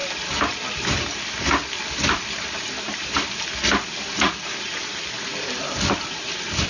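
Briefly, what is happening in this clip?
Knife chopping cabbage on a plastic cutting board: about a dozen sharp chops at an uneven pace. Behind them, a steady sizzle of cabbage frying in bacon grease in a pot.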